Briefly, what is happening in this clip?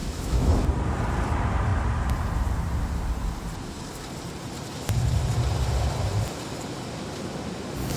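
Layered film sound-design ambience: steady rain and cars going by, which come in several loud, low swells, with wind and added whoosh-like texture effects.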